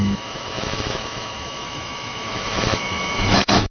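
A steady hiss with faint steady tones in it, swelling slightly toward the end. It ends in two short loud bursts and then cuts off abruptly.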